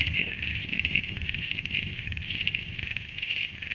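Chorus of pond frogs: many high, rapidly pulsed calls overlapping in repeating bursts, about two to three a second, over a low rumble.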